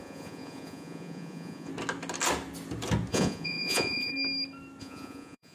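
A door being unlatched and opened: sharp clicks and knocks of the handle and lock, two and three seconds in, over a steady low hum. A high tone lasts about a second near the middle.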